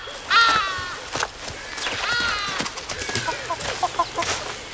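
A hen calling: a drawn-out call about half a second in and another about two seconds in, then a quick run of soft clucks.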